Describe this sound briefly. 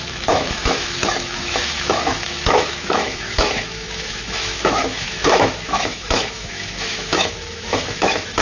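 Cut idli pieces frying in a hot metal kadai, sizzling while a perforated metal skimmer stirs them, with repeated scrapes and clinks of the ladle against the pan.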